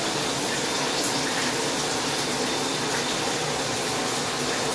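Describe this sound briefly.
Handheld shower head spraying water against a glass shower door and tiled wall: a steady hiss of running water.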